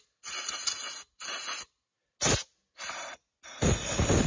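Compressed air from a blow gun hissing into the spark plug hole of a flooded Briggs & Stratton engine in about six short bursts that cut off sharply, blowing water out of the cylinder. The air seems to escape through an open exhaust valve.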